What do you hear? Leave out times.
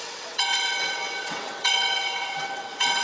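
Steam locomotive No. 40, a 2-8-2, starting a train. Its bell rings with a slow, steady stroke.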